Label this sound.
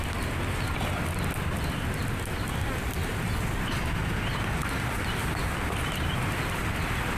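rooster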